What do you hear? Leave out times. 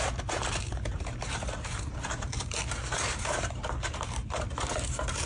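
Paper being torn slowly by hand along a lightly folded crease: a stream of irregular small rips and crinkles.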